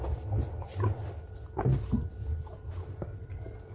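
A person gulping water from a glass, with swallowing sounds and one louder throat sound about two seconds in.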